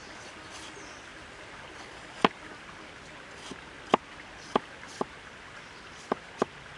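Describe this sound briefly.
A large knife striking a round wooden chopping board as a root is peeled and sliced: scattered sharp knocks, some in quick clusters, over a steady background hiss.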